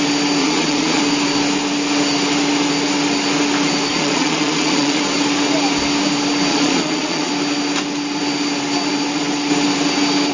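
Electric stand mixer running steadily, its motor giving a constant hum and whirr as it beats biscuit dough in a stainless steel bowl.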